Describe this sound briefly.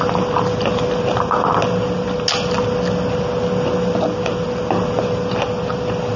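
A person chewing a mouthful of pomegranate arils, seeds and all, with a few sharp clicks of a metal spoon against a glass plate.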